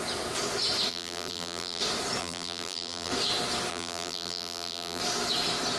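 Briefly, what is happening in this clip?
Small birds chirping over and over, short high chirps, over a steady machine hum.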